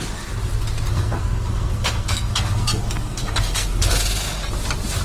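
A low steady rumble, with several small sharp clicks and knocks from the projector's circuit board and metal chassis being handled and worked loose, the loudest about four seconds in.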